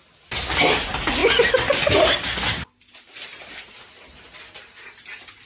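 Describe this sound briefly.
A dog whining and barking, in two loud stretches.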